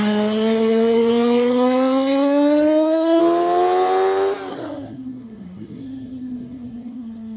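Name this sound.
motorcycle engine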